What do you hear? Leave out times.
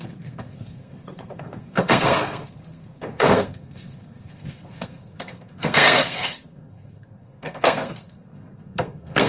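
Front bumper cover of a Lexus GX470 being worked loose and pulled off: about a dozen short scrapes and knocks of plastic at irregular intervals.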